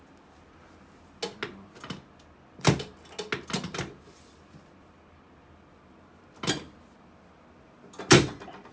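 Chiropractic table knocking under hand thrusts on the pelvis: a quick cluster of clunks about one and a half to four seconds in, then single knocks about six and a half and eight and a half seconds in, the last the loudest.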